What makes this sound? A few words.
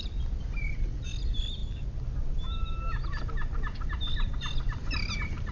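gull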